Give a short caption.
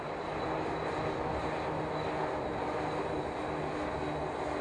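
Union Pacific diesel locomotives hauling a double-stack container train, with a steady rumble of engines and wheels on the rails. A long horn blast.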